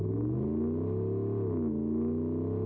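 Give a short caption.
V8 engine revving repeatedly through an aftermarket exhaust, its pitch rising and falling over several revs.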